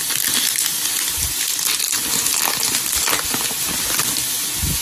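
A foil Pokémon booster pack wrapper being torn open and crinkled by hand, a quick run of sharp crackles over the first three seconds or so, then quieter rustling with a low thump near the end.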